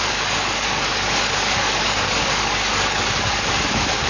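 A boat's engine running steadily with a low hum, under a constant rush of wind and water as the boat moves across the lake.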